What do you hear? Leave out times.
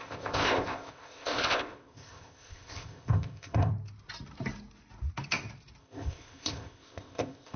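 Hands working on a desktop computer's parts during a deep clean: irregular clicks, knocks and scraping.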